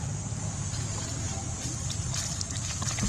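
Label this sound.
background noise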